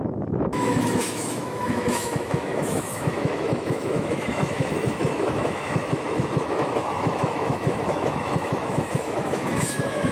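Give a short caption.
A passenger train passing close by on the track: the coaches run past with a rapid clickety-clack of wheels over the rail joints and a steady high whine from the wheels.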